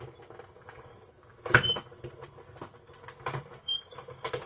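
Plastic cutting plates being handled and set on the platform of a manual die-cutting machine: scattered clicks and knocks, with one louder knock a little under two seconds in and a few short high squeaks.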